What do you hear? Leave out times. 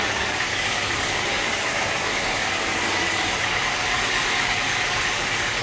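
An engine running steadily.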